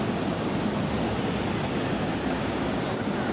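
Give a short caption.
Steady, loud rumble of city street traffic and an idling diesel fire truck.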